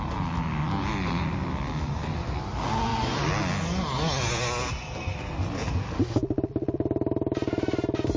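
Motorcycle engines running and revving, pitch rising and falling, then about two-thirds of the way in one engine running loud and steady with a fast, even pulse.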